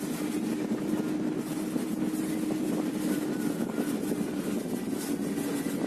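Car cabin noise while driving: a steady engine drone with a low hum holding one pitch, under the even rush of tyres and wind.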